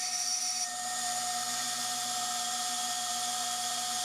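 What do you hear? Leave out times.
CNC milling machine spindle whining steadily while its sharp cutter engraves a glass beer bottle.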